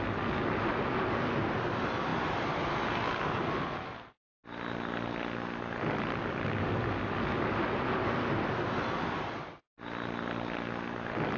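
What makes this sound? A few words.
building collapse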